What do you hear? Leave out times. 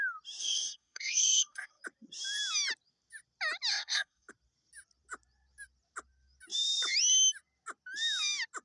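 Caged ring-necked parakeet calling over and over.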